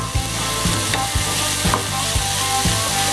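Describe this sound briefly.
Sliced shallots, onion and curry leaves sizzling in hot coconut oil in a pan as they are stirred, with a steady hiss and irregular knocks and scrapes of the utensil against the pan.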